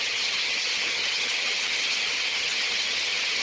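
Steady hiss with no pitch, strongest in the upper range and even in level throughout, cutting off suddenly at the end.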